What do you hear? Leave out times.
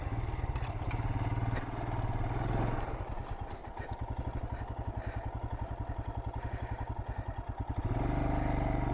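Adventure motorcycle engine pulling in first gear through deep sand.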